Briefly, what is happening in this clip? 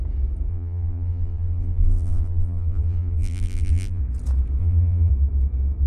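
Steady low rumble of BNSF diesel locomotives approaching slowly at the head of a freight train.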